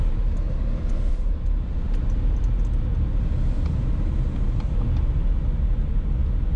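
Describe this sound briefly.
Steady low rumble of a car's engine and tyres heard from inside the cabin as it drives slowly.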